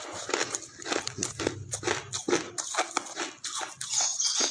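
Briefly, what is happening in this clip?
Crushed white ice being bitten and chewed close to the microphone: a dense, continuous run of crunches. A low hum swells and fades a few times.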